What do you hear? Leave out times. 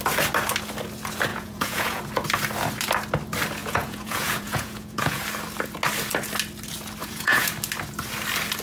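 Gloved hands rubbing dry seasoning into raw mutton chunks in a glass bowl: irregular crinkling of the plastic glove and squelching of the meat, with light knocks of meat against the glass. A faint steady hum sits underneath.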